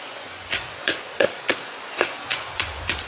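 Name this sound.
pounding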